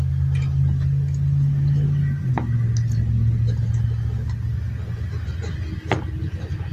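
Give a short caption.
A few sharp clicks and knocks, as a puppy noses at a hard plastic treat-dispensing ball and loose kibble on a wooden floor, over a low steady hum.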